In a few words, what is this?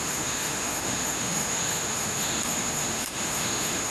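cricket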